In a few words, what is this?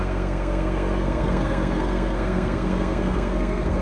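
tractor engine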